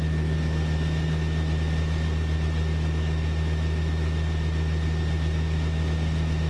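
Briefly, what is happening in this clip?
Light aircraft's piston engine and propeller running steadily at climb power, heard from inside the cockpit as a constant, unchanging low drone.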